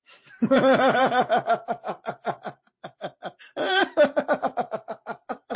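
A man laughing loudly in long runs of quick 'ha-ha' pulses, about five or six a second. A second bout of laughter starts about three and a half seconds in.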